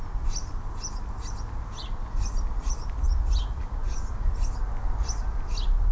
Plymouth, UK - Sparrows, Kinterbury Creek
7 December 2013